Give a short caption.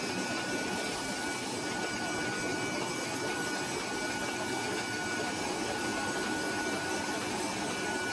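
Machinery of a drip-irrigation pipe production line running.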